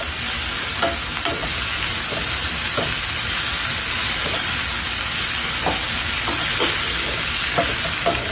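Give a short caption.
Fresh coriander leaves and stems frying in mustard oil in a nonstick pan.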